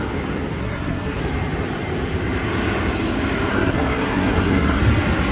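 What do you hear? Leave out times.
Airbus A320-214 airliner on landing approach, its CFM56 jet engines making a steady rushing noise that swells as it comes in low overhead.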